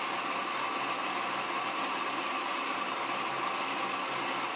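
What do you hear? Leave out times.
Metal lathe running steadily with a tool bit spinning in the chuck, milling across a metal block held in a vertical milling attachment on the cross slide.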